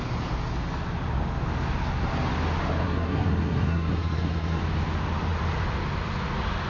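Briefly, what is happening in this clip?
Road traffic passing: cars going by one after another on a wet road, each a swish of tyres that swells and fades, over a steady low rumble.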